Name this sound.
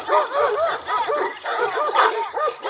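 dog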